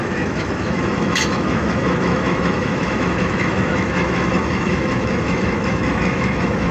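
A motor running steadily, with one sharp metallic clink about one and a half seconds in.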